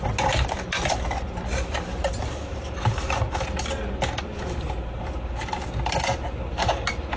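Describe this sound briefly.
Irregular small clicks, taps and knocks from hands handling a 5G router's plastic housing and its wiring on a desk during a soldering repair, a few sharper knocks standing out among lighter clicking.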